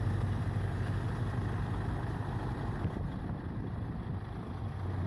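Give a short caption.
Scania 143H 420 tractor unit's 14-litre V8 diesel idling steadily with a deep, even hum.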